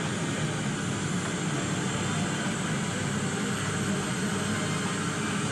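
AgustaWestland AW109 twin-turbine helicopter running on the ground with its main rotor turning, a loud, steady mix of turbine whine and rotor noise.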